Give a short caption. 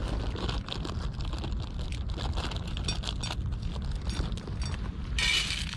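Cats chewing dry kibble from steel bowls: a run of small crunches and clicks.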